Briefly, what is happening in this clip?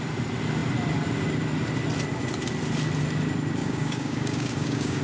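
Steady low hum of a distant engine.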